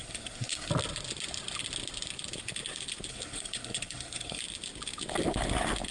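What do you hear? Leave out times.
Gladiator 110 speargun being handled underwater: scattered sharp clicks and knocks.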